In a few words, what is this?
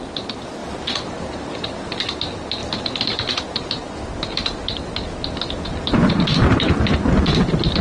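keyboard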